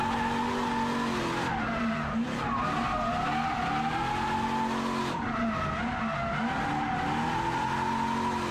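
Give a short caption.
LS V8 in a BMW E30, heard from inside the cabin, revving up and down repeatedly through drift transitions, with the tyres squealing almost without a break.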